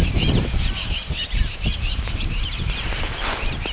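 Birds chirping over and over, several short, high, arching chirps a second, over a low rumble.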